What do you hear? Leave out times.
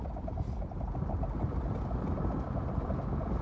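Steady low rumble of a safari vehicle driving over rough grassland, engine and tyre noise heard from on board.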